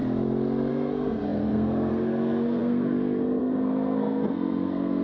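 Twin-turbo V8 of the Toyota GR GT3 race car accelerating hard. The pitch climbs steadily and falls sharply at two upshifts, about a second in and again about four seconds in.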